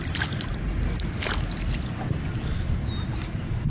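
A few light splashes and drips of kayak paddles working in calm lake water, over a low steady rumble of wind on the microphone.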